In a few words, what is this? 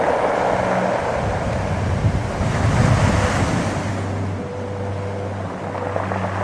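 ocean waves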